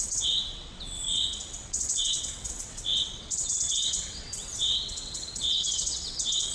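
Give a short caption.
A bird calling over and over in a steady rhythm.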